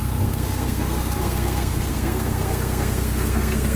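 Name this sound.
boat engine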